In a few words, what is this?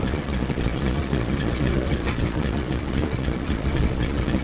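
stationary engine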